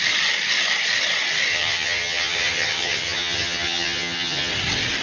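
Hand-cranked ice auger boring a hole through lake ice: a steady, unbroken scraping grind of the blades cutting.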